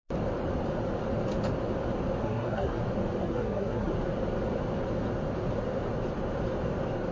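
Steady road and engine noise inside a car cruising at about 60 mph, starting abruptly just after the beginning, with a faint click about one and a half seconds in.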